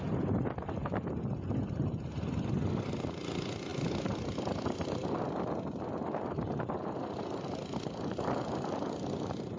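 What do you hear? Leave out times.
Motorcycle running at road speed, its engine under a steady rush of wind and road noise.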